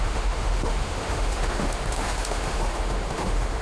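Small mountain creek running steadily, with a low rumble underneath and a few faint short ticks as a trout is played on a tenkara line.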